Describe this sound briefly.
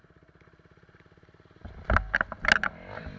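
Motorcycle engine running at low speed through shallow muddy water.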